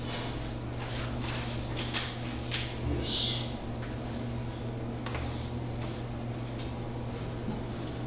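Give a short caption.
Indistinct voices over a steady low hum, with a few short clicks and knocks scattered through.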